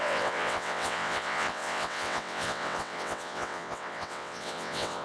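Audience applauding, a dense run of hand claps that eases off slightly toward the end.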